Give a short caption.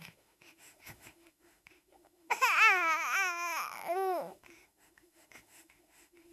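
A baby vocalizing.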